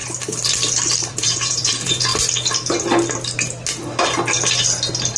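Refined cooking oil poured into a hot, wet pressure cooker, sizzling with scattered sharp crackles and spits, and a few clinks of metal.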